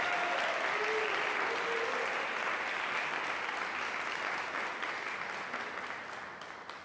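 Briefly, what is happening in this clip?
Audience applauding, with a few cheering voices over the clapping.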